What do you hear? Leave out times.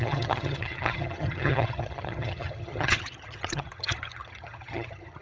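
Seawater sloshing and splashing around a surfboard-mounted action camera as the surfer paddles, with irregular sharp splashes.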